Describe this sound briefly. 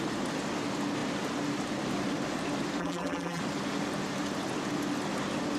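Steady rushing water noise with a low steady hum from a marine aquarium's circulation pumps and water flow.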